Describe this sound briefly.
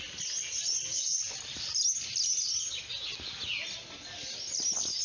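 Many birds chirping and calling at once: a dense chorus of short high chirps and quick downward-sweeping notes that keeps on without a break.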